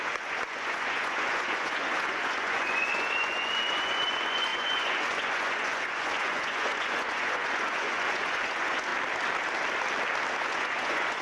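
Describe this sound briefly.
Audience applause after a concert band performance, steady clapping throughout.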